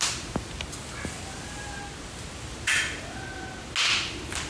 Soundscapes > Nature
Whining Ru 07/09/2022
animal, cat, cat-sound, field-recording, kitten, kitty, pet, purr, purring